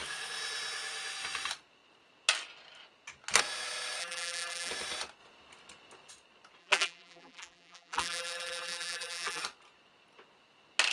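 Corded electric screwdriver whirring in three runs of about a second and a half each as it backs screws out of a lock's housing, with sharp clicks and taps from handling the tool and parts in between.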